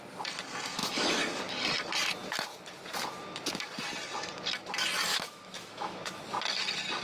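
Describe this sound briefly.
Street hockey stick and ball on asphalt: the blade clacks irregularly against the plastic ball and scrapes along the pavement, with several sharper, louder hits along the way.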